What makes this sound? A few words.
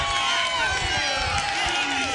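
crowd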